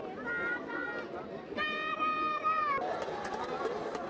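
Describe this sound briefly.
Outdoor street sound of people talking. A high-pitched voice calls out briefly.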